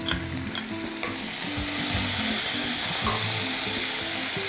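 Soy sauce poured into hot oil and golden-fried chopped garlic in a non-stick kadai, sizzling hard; the sizzle swells about one and a half seconds in and then holds steady. A few light clicks in the first second and a half.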